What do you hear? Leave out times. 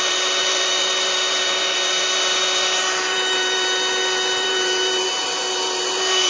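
Countertop vacuum sealer's pump running steadily with a whining hum, drawing the air out of a bag of dried hops before the heat seal.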